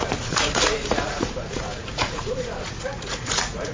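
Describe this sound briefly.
Cardboard trading-card boxes being opened by hand: flaps pried up and torn open, with crinkling and a scatter of sharp clicks and taps.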